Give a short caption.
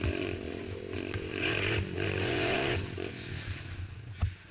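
Youth racing quad's engine revving up and down as it is ridden hard.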